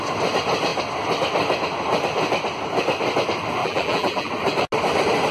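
Passenger coaches of an express train running through at speed, their wheels clattering over the rail joints in a loud, continuous rush. The sound cuts out for an instant about four and a half seconds in.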